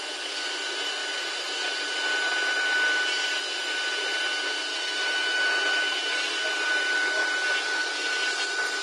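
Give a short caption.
Woodworking CNC router running, its spindle giving a steady high whine while the cutter routes grooves into a door panel, over a continuous rough cutting noise.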